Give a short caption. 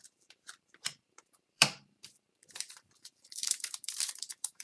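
An Upper Deck Series 1 hockey card pack's wrapper being torn open and crumpled by hand: a few light taps.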